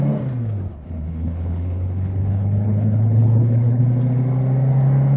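The Reliant Kitten's 848cc all-alloy four-cylinder engine, heard from inside the cabin. The revs drop through a gear change about half a second in, then climb steadily as the car accelerates in the next gear, and drop again at the very end.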